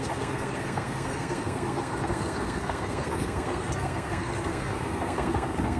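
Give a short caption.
Caterpillar D9T crawler bulldozer working, its diesel engine running steadily under load.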